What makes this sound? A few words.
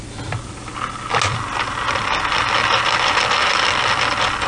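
toy belt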